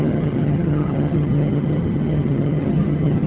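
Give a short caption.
Light-rail car running along the track, heard from inside the car.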